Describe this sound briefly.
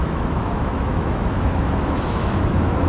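Road traffic.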